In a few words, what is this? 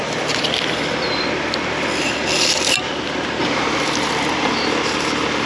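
fillet knife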